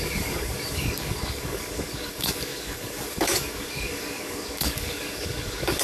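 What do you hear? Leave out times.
Spring-loaded desoldering pump (solder sucker) being cocked and fired over circuit-board joints to suck up molten solder.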